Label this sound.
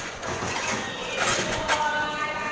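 motorcycle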